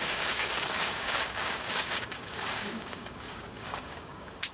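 Tent door fabric rustling in repeated strokes as it is rolled up and fastened overhead, loud at first and fading after about two seconds. A single sharp click comes near the end.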